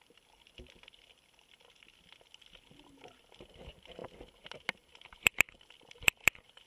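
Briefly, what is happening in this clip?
Underwater hiss and crackle heard through a camera's waterproof housing.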